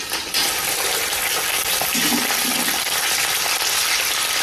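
Raw chicken pieces going into hot desi ghee and oil with golden-browned sliced onions: a loud sizzle starts suddenly about half a second in and carries on steadily as the chicken begins to fry.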